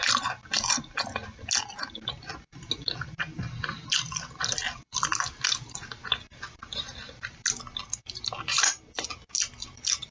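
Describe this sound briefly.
Close-miked chewing of sauced fried chicken and fries, with frequent sharp mouth clicks and smacks at an irregular pace.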